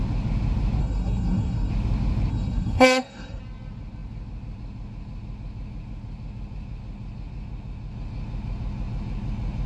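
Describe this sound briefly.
Class 43 HST power car's diesel engine running.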